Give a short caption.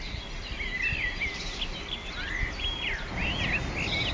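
Several small birds singing and chirping over each other, in short trills, whistles and sweeping notes, over a low background rumble.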